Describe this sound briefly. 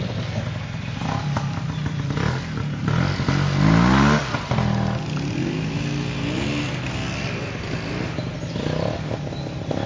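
Vintage trials motorcycle engine running at low revs, with short throttle blips that rise and fall in pitch.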